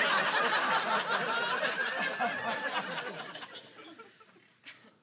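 Audience laughing, strong at first and dying away over about four seconds.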